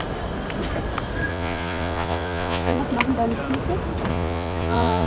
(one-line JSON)
{"title": "Berlin: Vermessungspunkt Maybachufer / Bürknerstraße - Klangvermessung Kreuzkölln ::: 27.06.2010 ::: 01:31", "date": "2010-06-27 01:31:00", "latitude": "52.49", "longitude": "13.43", "altitude": "39", "timezone": "Europe/Berlin"}